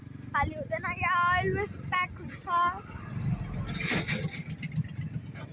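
Steady low rumble of engine and road noise from a moving vehicle on the road, with a short rush of noise about four seconds in.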